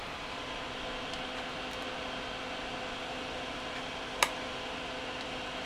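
Steady whir of a small fan running, with a faint hum, and a single sharp click about four seconds in.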